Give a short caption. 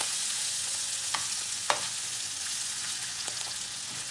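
Potatoes frying in hot oil in a pan, a steady sizzle that slowly eases, with a few sharp clicks of a utensil against the pan.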